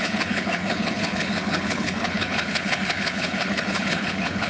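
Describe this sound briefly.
ALCO diesel locomotive engine working hard as it hauls a passenger train, throbbing with a fast, steady beat while it pours black exhaust.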